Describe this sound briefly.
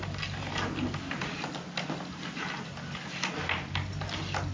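A cat's claws scratching and catching on a weathered wooden sill as it stretches: an irregular run of dry clicks and scrapes.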